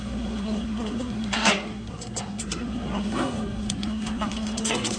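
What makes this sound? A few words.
ratchet binder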